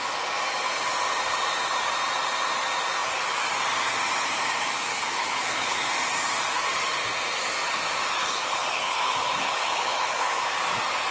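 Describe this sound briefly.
Handheld hair dryer switched on and blowing steadily into the bristly 3D-printed PLA mane, heating the plastic hairs to soften them.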